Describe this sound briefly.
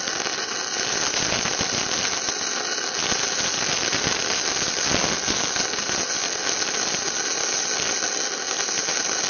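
Gasless flux-cored MIG welding arc (E71T-GS wire, torch on the negative terminal) crackling steadily as a thick bead is run on 15 mm steel plate.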